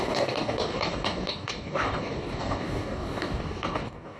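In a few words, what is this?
hand clapping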